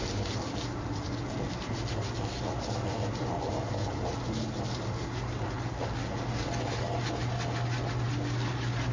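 Hands rubbing and scrubbing a French bulldog's wet fur in a bathtub, an irregular rustling of strokes with small splashes of water, over a steady low hum.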